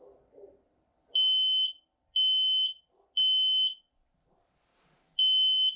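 Household smoke alarm, set off by firecracker smoke, sounding its high-pitched alarm beeps: three beeps about a second apart, a pause, then the three-beep pattern starting again near the end.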